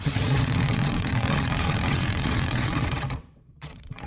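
Pneumatic impact wrench hammering a hitch ball's nut tight onto the ball mount. It runs for about three seconds, stops abruptly, and a few faint clicks follow.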